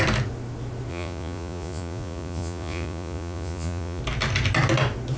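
Computer keyboard keys tapped in two short bursts, one at the start and one about four seconds in, over a faint low steady hum.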